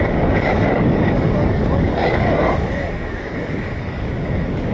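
Skis sliding and scraping over packed snow, with wind rushing over the camera microphone; louder for the first three seconds, then easing as the skier slows.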